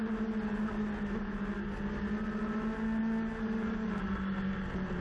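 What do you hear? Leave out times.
Racing motorcycle engine heard from its own onboard camera at speed.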